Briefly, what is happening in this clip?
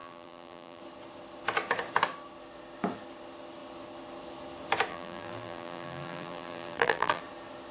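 Keys on a Macintosh Plus keyboard's numeric keypad being pressed.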